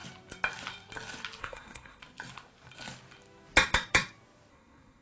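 Spoon scraping and clinking against a stainless steel bowl while stirring a corn and peanut salad, with a quick run of three sharper clinks about three and a half seconds in.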